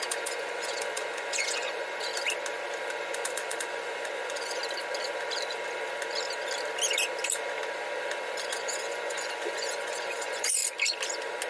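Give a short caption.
Kitchen knife cutting an onion on a wooden cutting board: scattered, irregular sharp taps of the blade on the board, over a steady background hum.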